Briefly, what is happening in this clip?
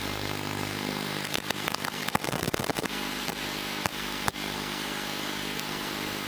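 Small FPV quadcopter's motors and propellers whirring as it flies, the pitch rising and falling with the throttle, with frequent sharp crackling clicks.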